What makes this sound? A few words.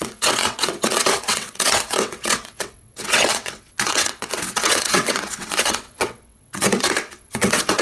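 sand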